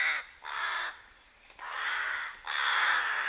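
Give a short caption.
A large flock of rooks cawing in a dense, overlapping chorus, typical of rooks gathering to roost.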